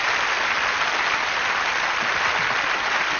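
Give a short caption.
Large audience applauding steadily after a contestant is introduced on stage.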